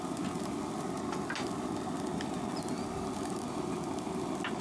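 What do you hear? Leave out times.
Lamb's quarters greens frying in a hot sauté pan with onions, a steady sizzling hiss. Scattered clicks.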